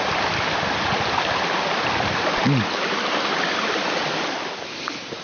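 Clear mountain stream rushing over rocks, a steady wash of water noise that drops away somewhat about four seconds in.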